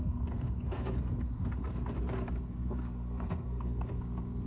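John Deere 35G compact excavator's diesel engine running steadily while the machine works its bucket of dirt, with scattered clanks and rattles from the bucket and arm.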